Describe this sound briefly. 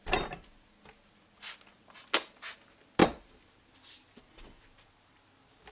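Hand trigger spray bottle squirting soapy water onto a small mower tire in short spritzes, checking for air leaks around the rim. Mixed in are clicks and rubbing as the tire is turned by hand, and a few louder knocks.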